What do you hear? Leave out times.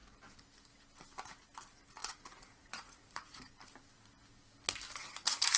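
Trading cards and packaging being handled with scattered soft clicks and rustles.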